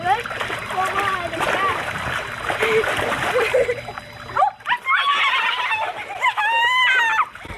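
Water splashing and sloshing as several girls wade and scramble in a shallow inflatable pool, with excited high-pitched yelling and shrieks over it, the voices strongest in the second half.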